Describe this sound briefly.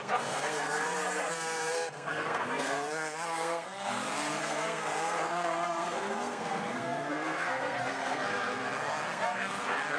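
Several autocross cars' engines revving on a dirt track, their pitch rising and falling as they accelerate and lift off, with crowd voices mixed in.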